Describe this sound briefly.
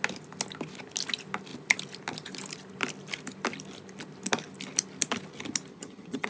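Clear pink slime being pressed and poked by hand in a plastic tub, giving rapid irregular sticky clicks and small pops over a faint steady hum.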